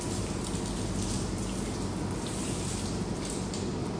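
Tap water running and splashing onto hands being washed at a sink.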